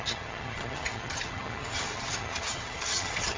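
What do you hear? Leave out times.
Trading cards and card sleeves being handled on a desk playmat: scattered small clicks and rustles, over a steady low hum.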